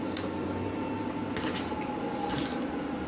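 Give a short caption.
Eating with a metal spoon: several sharp clinks and scrapes of the spoon against the dish.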